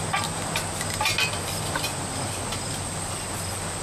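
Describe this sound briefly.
Crickets trilling steadily and high-pitched throughout.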